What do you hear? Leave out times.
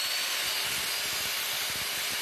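Handheld circular saw running at full speed and cutting lengthwise through a wooden board: a loud, steady saw noise.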